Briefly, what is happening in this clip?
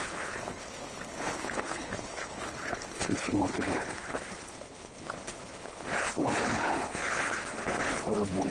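A faint, steady hiss.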